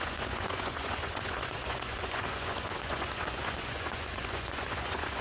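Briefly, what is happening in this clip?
Rain pattering steadily on a surface: an even hiss dotted with many small ticks.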